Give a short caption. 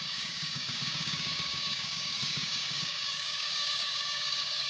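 Cordless drill motor running steadily, turning a mixing paddle through the scrapple mush of cornmeal and flour in a kettle.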